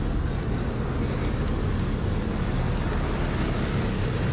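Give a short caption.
Traffic on a city street heard from a moving bicycle.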